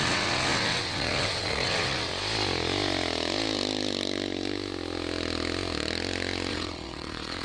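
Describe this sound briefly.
Off-road dirt-bike engines revving up and down under throttle as the bikes climb a dirt trail.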